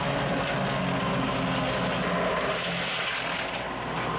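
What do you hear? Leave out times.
Backhoe-mounted Kusakarugon flail mower running under load, its rotor shredding tangled vines and brush over the steady sound of the excavator's engine.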